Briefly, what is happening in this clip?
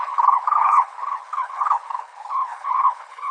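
Crowned crane calling.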